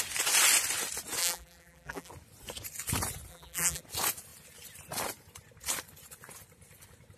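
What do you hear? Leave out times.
Irregular crunching and rustling of dry leaf litter and cashew branches, the sound of someone walking through an orchard and pushing past foliage.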